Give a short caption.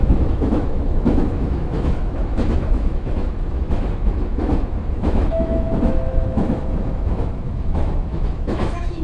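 Meitetsu 4000 series electric train running at speed, heard from inside the car: a steady, loud rumble of wheels on rail with rapid clicks and knocks from the track.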